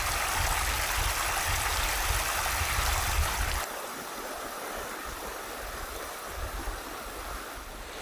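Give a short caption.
Shallow rainwater stream rushing and splashing over rocks in a wadi, a steady rush of water.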